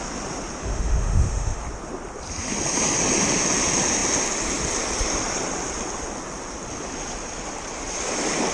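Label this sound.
lake waves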